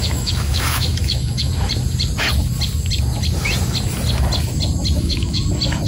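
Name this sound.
dog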